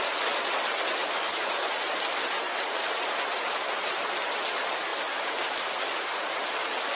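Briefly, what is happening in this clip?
Steady rain falling: an even hiss of countless small drops, unchanging in strength, mostly in the higher pitches with little low rumble.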